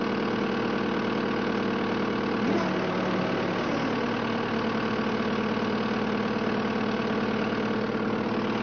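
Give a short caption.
Cat 259D compact track loader's Cat C3.3B diesel engine catching and starting right after a fuel filter change and priming.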